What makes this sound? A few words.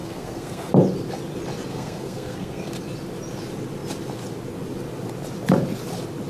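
pointe shoe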